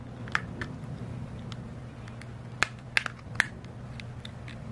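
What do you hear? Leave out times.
Sharp plastic clicks and snaps as the outer frame of a Bpro 5 action camera is prised off by hand: about eight loud clicks in irregular groups, with fainter ticks between them.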